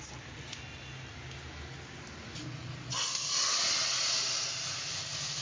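Hot oil with whole coriander and cumin seeds (a tadka) poured from an iron kadhai into a pot of kadhi: a sudden loud sizzle about two-thirds of the way in, which goes on as a steady hiss and slowly eases. Before it, only a low hum.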